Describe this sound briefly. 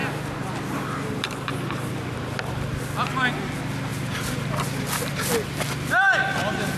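Outdoor soccer match sound: distant voices calling on the field.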